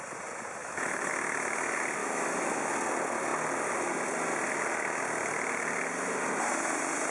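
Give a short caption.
High-pressure water from a Mosmatic Hurricane undercarriage washer's spray nozzles hissing steadily against a vehicle's underside, over a running engine.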